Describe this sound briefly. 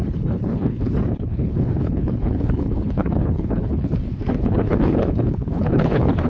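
Wind buffeting the camera microphone: a loud, steady low rumble that surges and dips in gusts.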